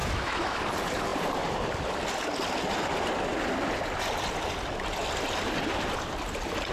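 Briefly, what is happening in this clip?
Steady rushing noise of Columbia River water, with wind buffeting the microphone in occasional gusts.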